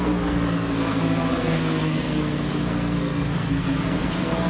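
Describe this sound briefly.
Race car engines running on a circuit, several engine notes sliding slowly down in pitch together.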